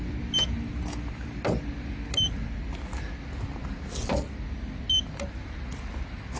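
Handheld paint thickness gauge giving a short high beep with each reading, three times a couple of seconds apart. Between the beeps come a few sharp knocks, the loudest about three and a half seconds in, over a low steady rumble.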